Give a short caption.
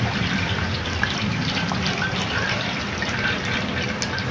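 Cooking oil heating in a pan over a small twig-and-paper fire, a steady soft hiss with many faint crackles as the oil starts to bubble. A low steady rumble of roadside traffic runs underneath.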